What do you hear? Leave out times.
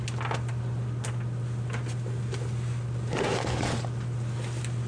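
Books being handled on a wooden library shelf: faint taps and rustles.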